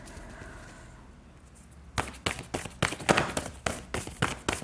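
Tarot deck being shuffled by hand: a run of quick, sharp slaps of cards, several a second, starting about two seconds in.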